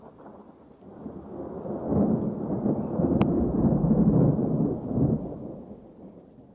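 A long, deep rumble that swells over about three seconds, holds, then slowly fades away. A single sharp click sounds about three seconds in.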